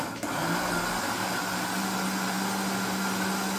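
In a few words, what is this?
blender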